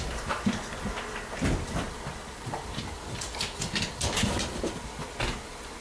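Irregular crunching and soft thumps of footsteps moving through deep snow, in scattered clusters.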